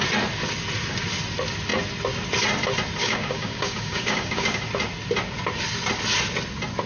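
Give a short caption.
Ground beef sizzling as it browns in a pot, with a utensil scraping and knocking against the pot again and again as the meat is broken up and stirred.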